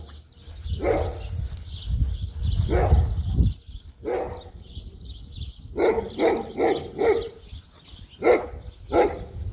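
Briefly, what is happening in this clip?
A dog barking repeatedly in short barks, some coming in quick runs of three or four.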